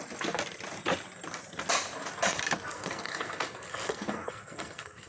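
Footsteps on a raised wooden-plank walkway: irregular knocks of the boards underfoot as people walk along it, the loudest about a second in and again about two and a half seconds in.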